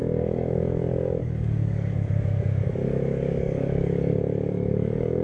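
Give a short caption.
Motorcycle engine running while riding.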